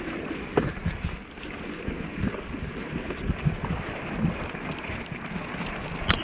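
Mountain bike rolling over a rocky, stony trail: tyres on the stones and the bike rattling, with many small knocks, and wind buffeting the microphone. A brief high squeal near the end.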